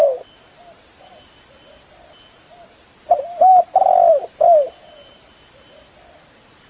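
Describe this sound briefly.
Spotted dove cooing.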